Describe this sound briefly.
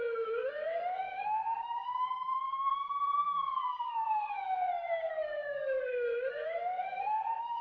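A siren wailing.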